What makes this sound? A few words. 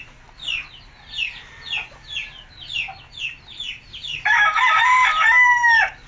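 rooster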